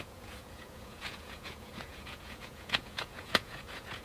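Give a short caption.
A wooden stick scraping and gouging into dirt, digging a shallow trench in irregular, repeated strokes. A few sharper knocks stand out.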